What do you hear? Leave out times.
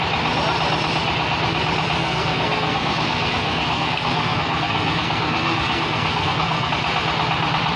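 Diesel engine running steadily with an even beat, driving a clay brick extruder press as clay is fed through it.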